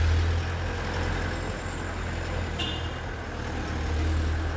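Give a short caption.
Steady low rumble of road traffic, swelling louder a few times as vehicles pass.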